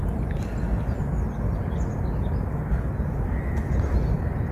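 Outdoor ambience: faint, scattered bird calls over a steady low rumble.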